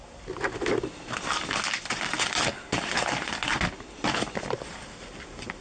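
Clear plastic wrapping on a firework pack crinkling and crackling as it is handled. It starts about half a second in, is loudest in the middle and dies away near the end.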